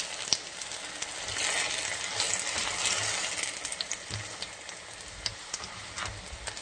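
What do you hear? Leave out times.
Apple rolls in spring-roll wrappers frying in oil and bubbling caramelised sugar in a pan.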